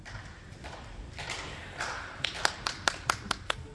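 A quick run of about seven sharp taps, about five a second, over low murmuring.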